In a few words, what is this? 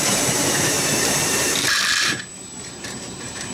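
toy motor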